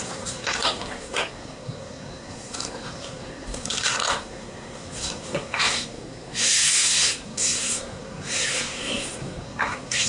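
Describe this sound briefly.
Scissors snipping through a paper pattern in short crisp cuts, with paper rustling and handling.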